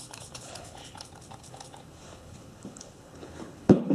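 Repeated pumps of an Algenist face-mist spray bottle: a series of short clicks and faint spritzes. One sharp knock just before the end.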